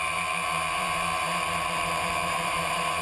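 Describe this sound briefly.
A tricopter's three electric motors and propellers whine steadily in flight, heard through the onboard camera.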